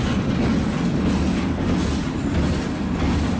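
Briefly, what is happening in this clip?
A freight train of empty flat wagons rolling slowly past, its wheels clicking over the rail joints.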